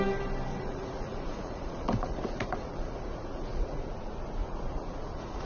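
Two sharp knocks about two seconds in, and a few fainter clicks near the end, against a quiet background: Alpine ibex bucks knocking horns as they spar.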